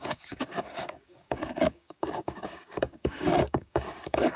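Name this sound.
scratching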